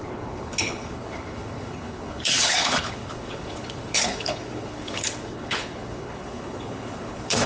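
Metal slotted spoon stirring a thick vegetable curry in a stainless steel pan, scraping and clinking against the pan in a handful of separate strokes. The loudest stroke comes about two seconds in, and a quick cluster comes near the end.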